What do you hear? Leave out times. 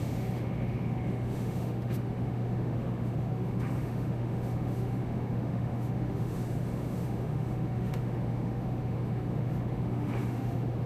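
Steady low hum, with faint scratchy rustles now and then as braided fishing line is worked by hand over a hollow-core splice.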